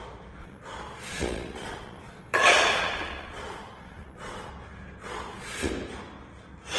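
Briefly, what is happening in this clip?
A man's hard, forceful breathing as he jerks two kettlebells overhead rep after rep.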